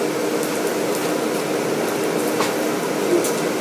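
Steady, even rushing noise with a faint low hum in an okonomiyaki shop, the sound of the room during a pause in the talk.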